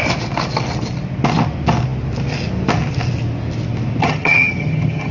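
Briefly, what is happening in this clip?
Stone pestle grinding chilies for sambal in a stone mortar: irregular scraping and knocking of stone on stone, with a few sharper clinks that ring briefly.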